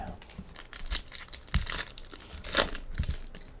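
A Panini Select baseball card pack's wrapper being torn open by hand, with faint crinkling and a few short sharp rips about one, two and three seconds in.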